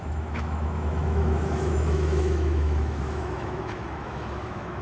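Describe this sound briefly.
The 1994 Cadillac Fleetwood Brougham's 5.7-litre LT1 V8 idling steadily, with a low, even hum.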